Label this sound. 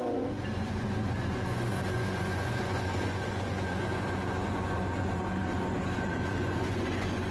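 freight train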